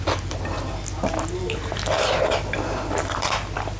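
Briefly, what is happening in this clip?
Close-miked chewing of curry-soaked rice eaten by hand, with wet lip smacks and many sharp mouth clicks.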